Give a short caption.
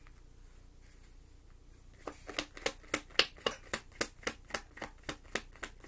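A tarot deck being shuffled by hand.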